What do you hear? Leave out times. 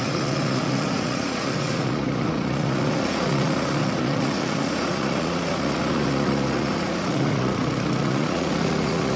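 Small single-cylinder petrol engine running steadily, belt-driving a lemongrass and galangal chopping machine as lemongrass stalks are fed through its cutter.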